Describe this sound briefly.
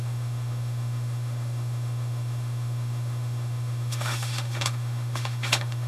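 A steady low hum.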